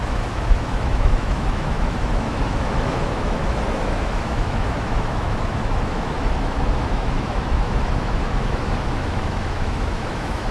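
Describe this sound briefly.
City street traffic: motor vehicles passing over a steady road hum.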